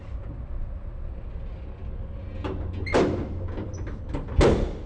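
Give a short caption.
The steel hood of a 1960 Chevrolet Brookwood wagon being shut.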